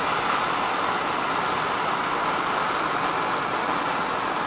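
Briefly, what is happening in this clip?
Hose-fed gas torch burning with a steady rushing noise, its blue flame heating a ring terminal on a 4-gauge battery cable to melt solder into it.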